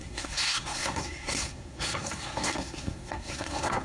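Paper pages of a workbook being handled and turned, a series of short rustles with a few light clicks.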